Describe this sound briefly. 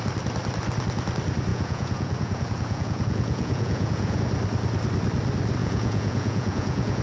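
Many machine guns firing at once in a continuous rattle of automatic fire.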